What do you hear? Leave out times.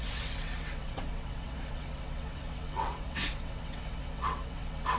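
A lifter's strained, pitched groan falling in pitch, forced out while grinding up from the bottom of a 150 kg barbell back squat. Earlier come a breathy inhale and a few faint clicks, over a steady low hum.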